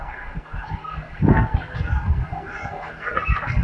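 Busy beach ambience: irregular gusts of wind rumbling on the phone's microphone, with scattered short calls and shouts from the crowd.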